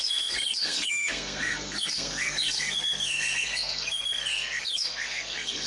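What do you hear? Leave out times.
A loud chorus of many birds calling at once: dense overlapping chattering and whistling, with short falling whistles repeated again and again.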